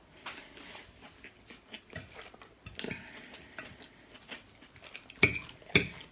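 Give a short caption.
Close-up eating sounds: chewing and mouth noises, with a metal fork clinking and scraping on a plate.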